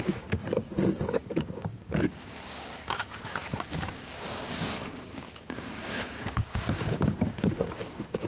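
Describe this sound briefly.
Hands working the plastic latches of a cabin-filter cover under a car's glovebox: irregular clicks, knocks and scrapes of plastic.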